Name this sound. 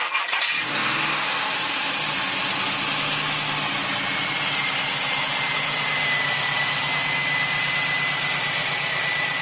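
car engine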